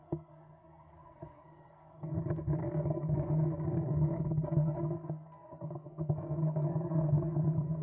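Boat engine heard underwater: a steady low drone with overtones that comes in suddenly about two seconds in and dips briefly midway, over a few faint clicks.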